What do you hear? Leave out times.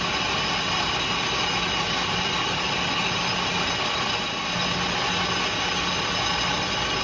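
Metal lathe running steadily while its cutting tool turns a deeper dish into an aluminium A-series piston crown, an even mechanical hum with several faint constant tones.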